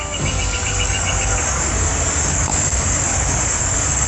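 Insect chorus in a summer forest: a steady high-pitched buzz throughout, with a faster pulsed chirping for the first second and a half and one sharp click near the middle.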